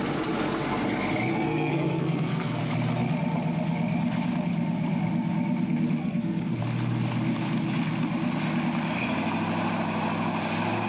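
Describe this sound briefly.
Lifted Toyota pickup truck's engine revving as it drives through deep mud, its pitch stepping up and down with the throttle, over the sloshing and spraying of mud and water from the tyres.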